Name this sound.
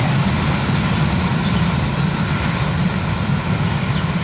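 train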